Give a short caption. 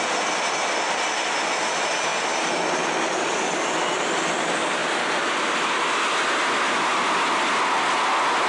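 F/A-18 Hornet's twin jet engines running on the catapult before launch: a loud, steady rush with high whines that slowly rise and fall.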